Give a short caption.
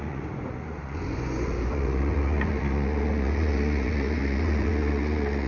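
Diesel engine of heavy logging machinery running steadily with a constant low hum.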